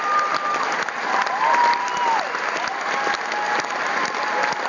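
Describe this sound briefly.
Theatre audience applauding steadily, a dense roll of clapping, with long held calls from the crowd rising above it now and then.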